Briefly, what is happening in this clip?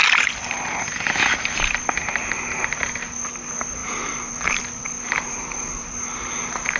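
Irregular rustling, clicks and small splashes as a small bass is played in, landed by hand and unhooked at the water's edge, with footsteps on grass. A steady high-pitched tone runs underneath.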